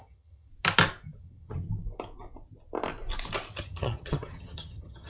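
Plastic shrink wrap crinkling and crackling as it is slit and torn off a cardboard trading-card blaster box, in a quick run of short crackles.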